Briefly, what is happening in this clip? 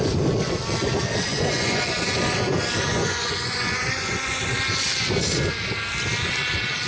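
An RC paraglider's motor and propeller make a steady whine that wavers a little in pitch. Wind rumbles on the microphone.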